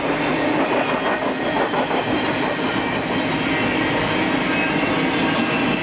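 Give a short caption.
Double-stack intermodal well cars of a BNSF freight train rolling past on the rails: a loud, steady rolling noise of steel wheels on track.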